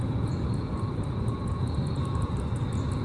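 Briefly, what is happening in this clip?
Grasshoppers stridulating: trains of rapid, high, dry ticks that come and go, over a steady low rumble.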